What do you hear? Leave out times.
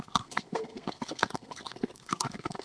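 Pieces of baked clay being bitten and chewed right at a clip-on microphone: dense, irregular crunching and crackling.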